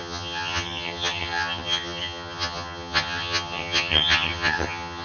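Chewing of braised pig's ear, with irregular wet mouth clicks and smacks. Birds chirp in short notes in the background.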